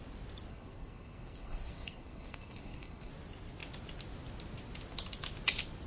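Computer keyboard keys and mouse buttons clicking: soft scattered clicks at first, then a quick cluster of louder clicks near the end.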